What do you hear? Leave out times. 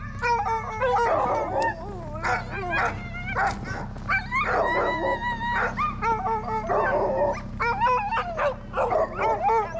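A yard of sled dogs barking, yipping and howling, many at once and without a break, over a steady low hum.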